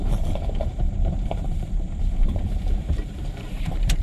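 Motor vehicle engine running, a steady low rumble with a single sharp click near the end.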